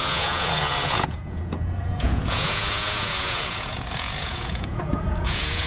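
Cordless electric ratchet running bolts down into the engine's lower intake manifold, its motor whine wavering under load. It runs three times, stopping briefly about a second in and again about four and a half seconds in.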